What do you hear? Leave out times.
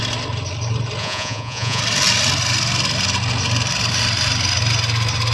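Homemade 4x4 RC crawler driving on an off-road track: its small motor and gear drivetrain running with a mechanical rattle, the level swelling and easing as it goes.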